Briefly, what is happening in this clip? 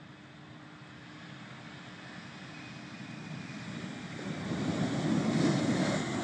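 Boeing 767's twin turbofan engines at takeoff thrust during the takeoff run.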